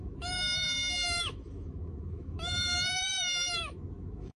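Kitten wailing loudly twice, each call a long flat-pitched scream of a little over a second that drops in pitch at its end.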